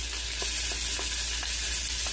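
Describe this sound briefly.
Chopped red onion dropped into hot oil in a stainless steel pot, sizzling as it sautés, while a wooden spoon stirs it with many small taps and scrapes against the metal.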